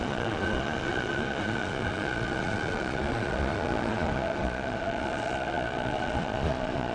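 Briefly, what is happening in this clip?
JR East E233 series electric train pulling away along a station platform: its electric motor whine rises in pitch as it gathers speed, over steady wheel and rail noise. Before that there is a short squeal and a few sharp clicks.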